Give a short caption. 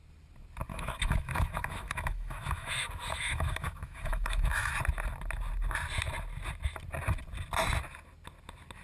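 Straight-piped Dodge Ram 2500's Cummins turbodiesel idling as a faint low hum.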